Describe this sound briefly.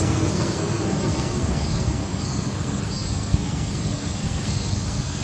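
A steady low outdoor rumble.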